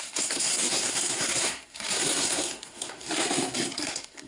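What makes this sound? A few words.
metal rods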